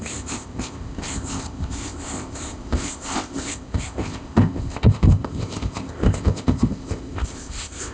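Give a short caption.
Hands rolling a log of soft cookie dough back and forth on a marble countertop.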